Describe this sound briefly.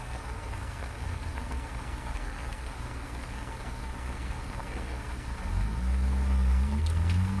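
A cigar being relit over a steady low electrical hum.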